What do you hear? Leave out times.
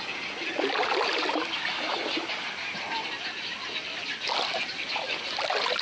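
Wading through shallow floodwater among shrubs, with water sloshing and twigs brushing in a few bouts over a steady outdoor hiss.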